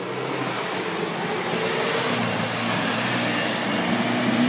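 Land Rover Defender's engine working hard as it ploughs through deep mud, the engine note rising slightly and getting louder towards the end, over the churning of the tyres in the mud.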